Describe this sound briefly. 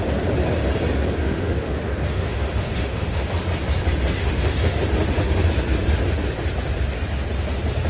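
Freight train cars rolling past, steel wheels clattering on the rails in a steady, continuous rumble.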